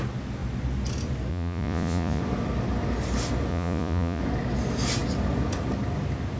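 Hands smoothing and sliding over suit cloth on a cutting table, giving several short rustling swishes, the loudest a little past four and a half seconds in, over a steady low background hum.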